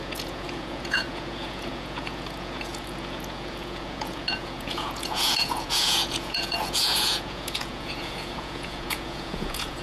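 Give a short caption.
Chopsticks clinking and scraping against a ceramic rice bowl as food is stirred and scooped.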